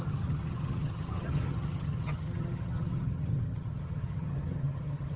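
Busy city street traffic: a steady low rumble of bus and car engines running close by, with brief snatches of voices.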